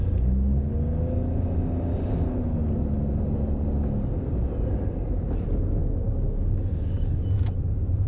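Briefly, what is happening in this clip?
Daihatsu Move Custom kei car driving, heard from inside the cabin: a loud, steady low rumble of road and engine noise.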